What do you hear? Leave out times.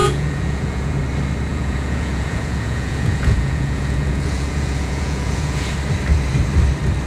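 Vehicle driving down a winding mountain road, a steady rumble of engine, tyres and wind, with short horn toots sounding several times.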